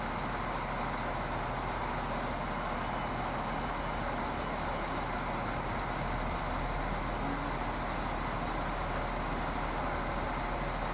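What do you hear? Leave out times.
Diesel train engine running steadily while standing.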